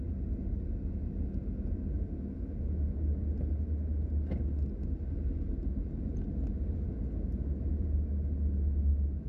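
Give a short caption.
Steady low rumble of a car driving on a paved road: engine and tyre noise.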